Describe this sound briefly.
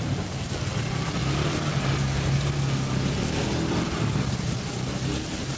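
String beans and green chillies sizzling in a hot steel wok, with a steady hiss and the occasional scrape of a metal spatula being stirred against the pan.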